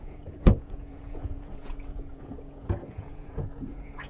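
A boat's motor hums at a steady pitch, dropping slightly in pitch after a sharp knock on the boat about half a second in. A few lighter knocks follow, with some wind on the microphone.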